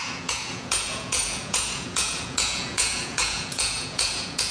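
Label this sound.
hammer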